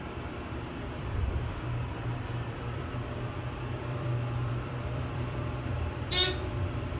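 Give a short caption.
ThyssenKrupp hydraulic elevator car travelling up one floor, heard from inside the cab: a steady low hum while it rides smoothly.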